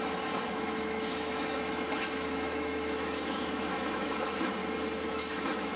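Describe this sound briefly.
Veneer composer (veneer core builder) running: a steady mechanical hum with a steady whine over it and scattered light clicks from the machine's feed and jointing parts.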